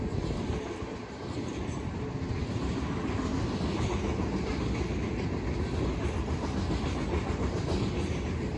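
Freight train cars rolling past on the rails, a steady rumble of wheels on track.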